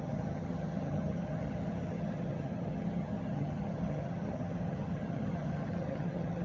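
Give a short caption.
A steady, low mechanical drone with a constant hum, like an engine running, holding an even level.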